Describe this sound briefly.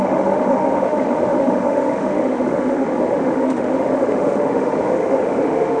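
Distant Rhaetian Railway electric train running along the mountain line: a steady rumble of wheels on rail.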